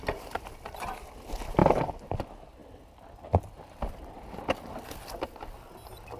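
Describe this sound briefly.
Mountain bike ridden over a rough trail: tyre noise and a low rumble, with the bike knocking and rattling over bumps.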